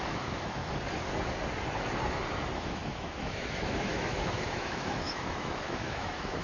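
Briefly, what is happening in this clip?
Small ocean surf breaking and washing up the sand.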